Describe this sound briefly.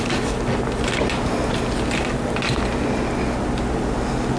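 A few faint, scattered clicks and light knocks over a steady low hum.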